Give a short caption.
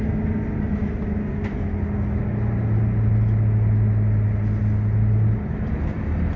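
Scania K230UB city bus heard from inside the passenger cabin while under way: a steady engine drone and road rumble.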